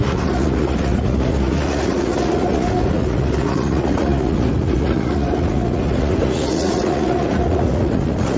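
Freight train rolling past close by: a loud, steady rumble of wheels on the rails, with a faint tone that comes and goes and a brief hiss about six and a half seconds in.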